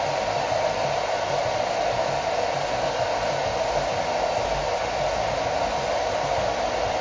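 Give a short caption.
Philips BHD006 1600-watt hair dryer running steadily on its cool-shot setting: an even whoosh of fan-driven air with no change in speed.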